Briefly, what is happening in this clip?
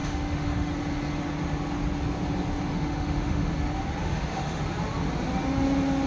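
Heavy diesel machinery running steadily: a concrete mixer truck and a Volvo crawler excavator, with a strong steady drone over a low rumble.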